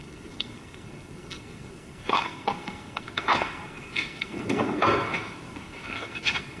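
A motorcycle carburetor body and a small metal pick being handled over a drain pan while the mixture-screw o-ring is fished out: a string of light knocks, clicks and scrapes starting about two seconds in, with the sharpest knocks about three and four and a half seconds in.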